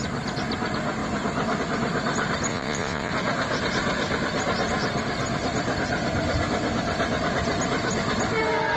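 Twin ALCO WDG3A diesel locomotives chugging in the distance with a fast, even beat, growing slowly louder as they approach. About eight seconds in, the locomotive horn starts sounding, a steady chord of several tones.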